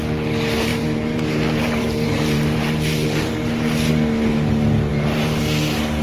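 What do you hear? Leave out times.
An engine running at a steady speed, its hum holding an even pitch, with wind noise and occasional brief whooshes over it.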